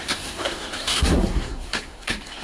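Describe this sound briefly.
Tubular metal folding camp lounger being lifted, tipped up on end and handled: a string of sharp clicks and clanks from its frame.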